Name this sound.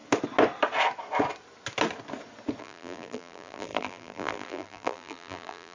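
shrink wrap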